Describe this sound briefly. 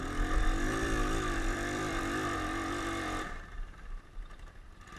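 Single-cylinder engine of a 200 cc ATV running at low revs under light throttle.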